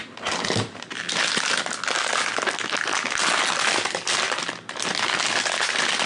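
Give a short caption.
Crinkly blind-bag packaging being pulled from a display box and torn open by hand.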